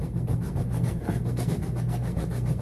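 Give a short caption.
Sandpaper rubbed by hand in quick back-and-forth strokes over the varnished oil-paint surface of a canvas, scuffing off the varnish, over a steady low hum.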